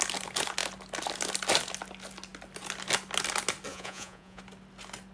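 A plastic packaging bag crinkling and rustling as hands pull it open and handle it. The crackling is dense at first and thins to a few scattered crinkles after about four seconds.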